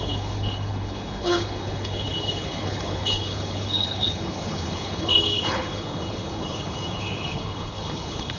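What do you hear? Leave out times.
Road traffic.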